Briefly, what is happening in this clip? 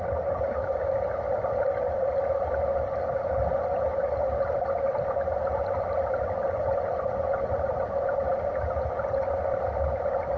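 Steady rush of stream current heard underwater through a submerged camera, muffled and crackling.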